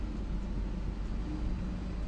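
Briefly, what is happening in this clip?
Optare Solo M950 bus heard from inside the passenger cabin while under way: a steady low diesel drone with road noise.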